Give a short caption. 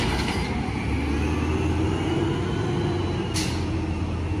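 Compressed-natural-gas Peterbilt 320 garbage truck with an Amrep HX-450 automated side loader, its engine revving up and down as the truck moves between stops and works the hydraulic lift arm.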